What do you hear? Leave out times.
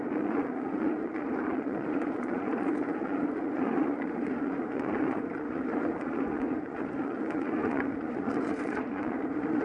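Bicycle riding along a road: a steady rumble of tyres on pavement and air rushing past.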